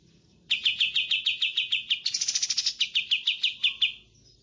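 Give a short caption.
Kapas tembak bulbul singing.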